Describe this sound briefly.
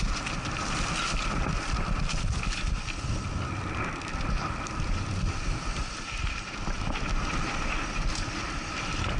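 Mountain bike riding down a dry dirt trail: tyres crunching over dirt and dry fallen leaves, with frequent knocks and rattles from the bike over bumps.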